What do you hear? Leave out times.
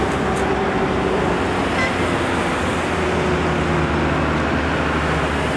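Steady drone of a tour boat's engine heard from on board, with a rush of wind and water noise over it.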